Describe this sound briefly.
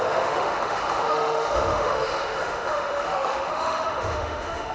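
Basketball being dribbled on a hardwood gym floor amid scattered shouts from players and spectators.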